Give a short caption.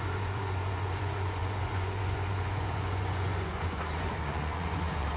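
Heavy diesel dump truck engines running.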